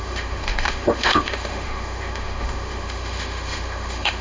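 Steady low electrical hum with a brief faint voice about a second in and a single sharp click about four seconds in.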